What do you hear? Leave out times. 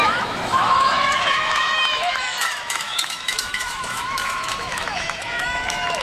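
Overlapping shouts and calls from players and spectators at a soccer match, no single clear speaker, over crowd chatter.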